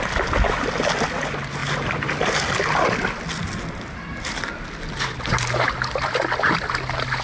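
A dog splashing as it wades through shallow water over stones, with irregular splashes and sloshes.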